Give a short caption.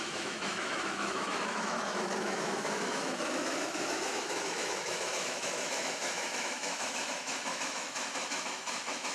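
Darjeeling Himalayan Railway B-class steam locomotive working hard on the climb.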